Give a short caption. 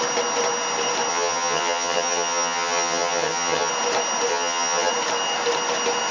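Hydraulic forging press running, its electric pump motor giving a steady whine with high hum tones while a red-hot steel billet is pressed between the dies.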